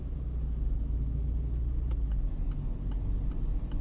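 Cabin noise of a Peugeot 208 with the 1.6 engine and automatic gearbox, gaining speed gently at low city speed: a steady low rumble of engine and tyres, with a few light ticks around the middle.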